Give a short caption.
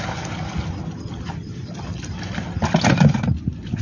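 Seawater lapping and trickling against the shore.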